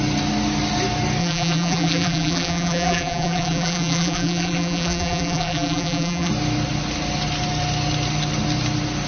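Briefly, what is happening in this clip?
Steady hum and low rumble of a 50-horsepower H-50 hybrid dual-shaft industrial shredder running.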